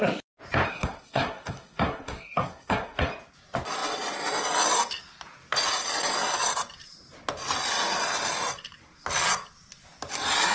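Chef's knife mincing garlic on a plastic cutting board: a quick run of sharp taps, then from about three and a half seconds in, several long scrapes of the blade across the board gathering up the minced garlic.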